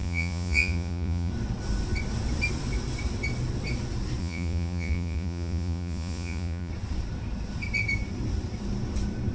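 A small ship riding through a storm, heard from inside its wheelhouse: a steady deep rumble of engine, wind and sea. Many short high-pitched squeaks come at irregular intervals.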